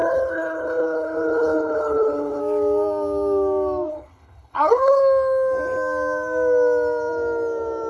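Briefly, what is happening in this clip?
Rottweiler howling.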